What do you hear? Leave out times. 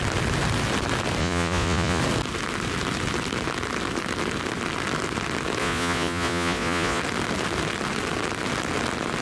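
Steady rain falling on foliage: an even hiss of drops with no breaks.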